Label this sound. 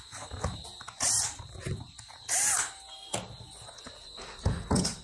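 drill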